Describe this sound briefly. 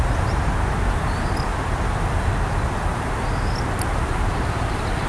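Wind on the microphone, a steady low rumble.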